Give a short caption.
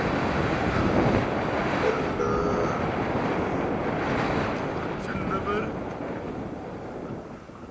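Wind rushing over the microphone of a camera in paragliding flight, rising and falling in long waves, with a few short steady tones over it.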